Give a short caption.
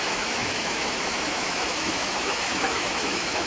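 Heavy rain pouring down steadily, a dense even hiss of a downpour.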